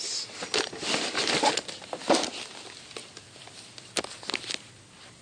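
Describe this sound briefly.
Handling noise close to a phone's microphone: rustling and crinkling with several sharp knocks.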